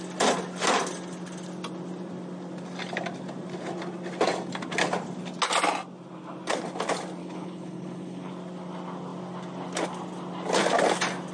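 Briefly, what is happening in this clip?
Scrap appliances and metal racks being shoved, tipped and dragged across a trailer bed: repeated clanks, bangs and scrapes of sheet metal, some loud. Under them runs a steady engine hum.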